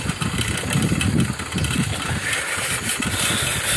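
A vehicle's engine running at low speed while it is driven along a road: a low, uneven rumble.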